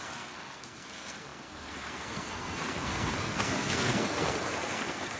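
Sea surf washing and foaming over rocks and pebbles at the shoreline, a steady rush that swells to its loudest about four seconds in.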